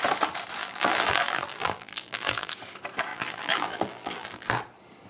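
Sealed hockey card packs rustling and crackling against each other and their cardboard box as they are pulled out by hand, a dense run of crinkles and small clicks that dies down about four and a half seconds in.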